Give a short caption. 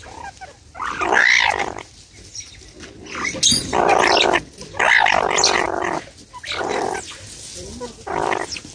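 Banded mongooses calling while they feed.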